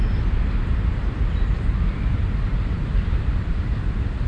cologne, stadtgarten, unter Hasel Baum, nachmittags - cologne, stadtgarten, unter hasel baum, nachmittags
unter haselbaum nahe weg stehend - stereofeldaufnahmen im juni 08 - nachmittags
project: klang raum garten/ sound in public spaces - in & outdoor nearfield recordings